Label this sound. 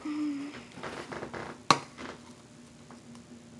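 plastic bottle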